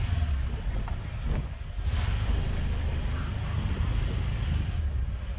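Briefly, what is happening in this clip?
Motor scooter riding through a narrow lane: a steady low rumble of the engine and travel noise.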